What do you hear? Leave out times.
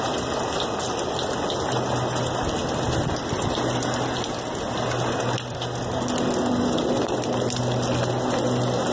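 Outdoor ambience with wet snow flurries falling: a steady hiss with many small scattered ticks.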